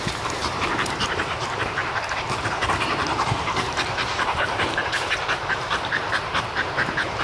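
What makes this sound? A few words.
dog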